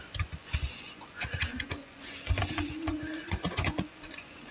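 Typing on a computer keyboard: a short run of irregular keystrokes that stops about four seconds in.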